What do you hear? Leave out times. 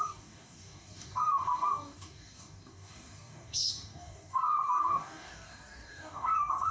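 Zebra dove (perkutut) cooing.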